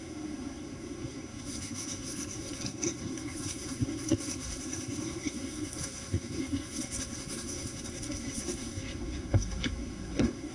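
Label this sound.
knife sharpener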